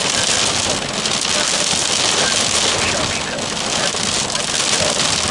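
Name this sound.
rain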